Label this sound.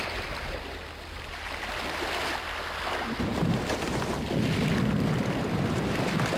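ocean waves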